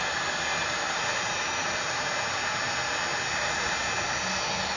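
Electric heat gun blowing steadily, a constant even whoosh, held on vinyl wrap to heat-shrink a ripple out of it.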